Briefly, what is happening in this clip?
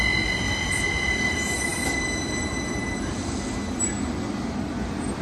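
Tacoma Link light rail train running on the track with a low rumble.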